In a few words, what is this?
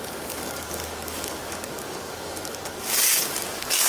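footsteps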